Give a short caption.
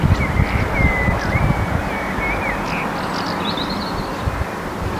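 Outdoor evening ambience of birds.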